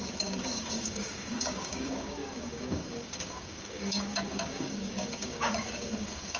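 Small metallic clicks and clinks of loose nuts and bolts being picked up and handled while parts are fitted to a homemade jet engine's compressor housing. The clicks are irregular, with sharper ones about one and a half, three and a half and five and a half seconds in.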